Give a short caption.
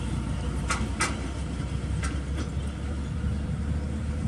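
Heavy truck engine running as the truck drives on a dirt road.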